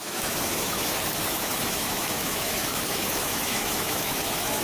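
Torrential rain falling steadily, a dense even hiss that cuts in abruptly just after the start.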